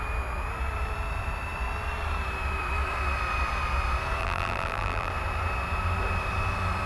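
Blade 120 SR electric micro RC helicopter running, a steady motor-and-rotor whine of several tones over a low rumble. Near the end the whine rises in pitch as the helicopter lifts off and climbs.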